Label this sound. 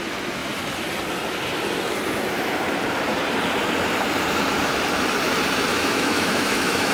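stream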